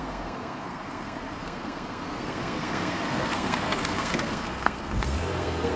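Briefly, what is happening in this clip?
Honda S2000 inline-four engines as the roadsters drive past.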